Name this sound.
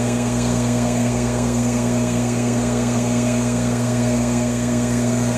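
hum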